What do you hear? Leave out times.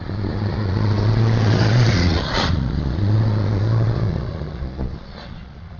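Scania V8 truck engine driving past close by.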